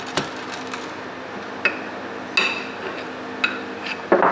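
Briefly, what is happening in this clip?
Light clicks and clinks of a metal kitchen utensil against a dish, about half a dozen, that ring briefly.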